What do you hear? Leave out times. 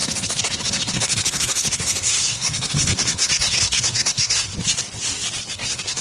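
Hand brush scrubbing a wet rubber tire sidewall with quick back-and-forth strokes.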